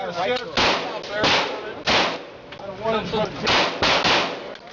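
Gunshots at an indoor shooting range, about six single shots in two groups of three, each followed by a booming echo off the range walls. A man's voice can be heard between the shots.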